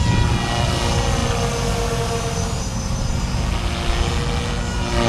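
Align T-Rex 450L Dominator electric RC helicopter in flight at a distance, heard as a faint whine of its brushless motor and rotors. The rotor speed is held at 3,500 rpm by the governor. The pitch glides down through the middle and climbs again near the end as the helicopter moves about.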